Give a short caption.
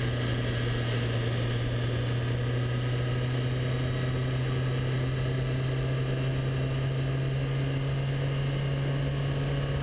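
Motorcycle engine running steadily at cruising speed on the open road, its note drifting slightly up and down, over a constant rush of wind and road noise.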